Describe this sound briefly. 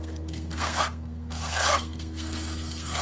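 EDCO concrete floor grinder running steadily and loudly, with a constant whine over its grinding noise.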